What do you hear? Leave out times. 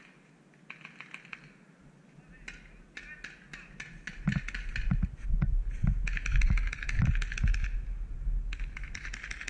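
Paintball markers firing in quick volleys of sharp pops, several players shooting at once, with short pauses between bursts.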